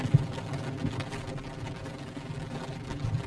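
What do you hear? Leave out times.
Rain beating on a window pane: a dense, steady patter of drops on glass.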